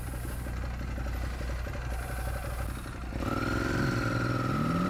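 Ducati Monster 821 V-twin running at low revs with a steady low rumble; about three and a half seconds in, a higher engine note sets in and then climbs in pitch as an engine accelerates.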